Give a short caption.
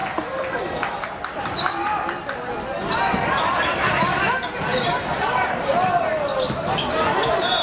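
Basketball game in an echoing indoor sports hall: the ball bouncing on the court, sneakers squeaking, and players and spectators calling out throughout.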